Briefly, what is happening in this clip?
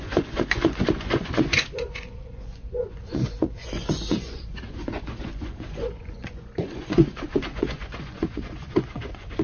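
Organic potting soil being shaken through a plastic screening tub into a plastic bin below.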